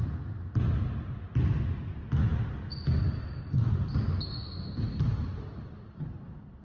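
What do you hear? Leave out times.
Basketball dribbled on a hardwood gym floor.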